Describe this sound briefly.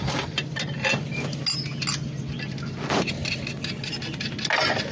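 Scattered metallic clicks and clinks as a bent steel control rod and its linkage are worked into place by hand on a Massey Ferguson 7250 tractor's spool-valve control, over a steady low hum.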